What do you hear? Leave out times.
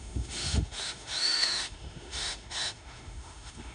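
Power drill run in about four short bursts, its motor whine rising as the trigger is squeezed and falling as it is let go.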